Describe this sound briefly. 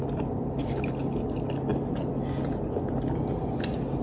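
Close-up chewing and biting of a chicken avocado sandwich and bread.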